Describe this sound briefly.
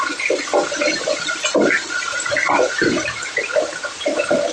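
Pork belly frying in hot oil in a pan, its fat crackling and popping irregularly as it renders and browns.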